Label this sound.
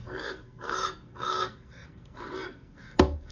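crow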